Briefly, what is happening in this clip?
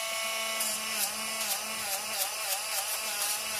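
Cordless rotary nail grinder with a diamond bit running steadily as it grinds down a dog's nails. Its whine wavers and dips in pitch now and then as it works.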